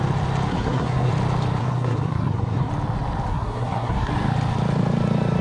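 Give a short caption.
Honda Monkey's small single-cylinder engine running at road speed, with heavy wind rush over the bike-mounted microphone.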